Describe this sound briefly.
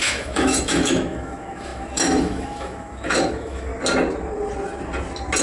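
Irregular metallic clinks, clicks and scrapes of chrome tap fittings being handled and screwed together as a wall-mounted bath mixer and its shower arm are fitted.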